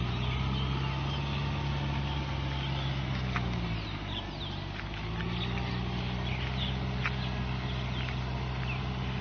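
Tractor engine running steadily as it pulls a rotavator through a flooded rice paddy; about three and a half to four and a half seconds in, its pitch dips briefly and then climbs back up. Many short, high bird chirps sound over the engine.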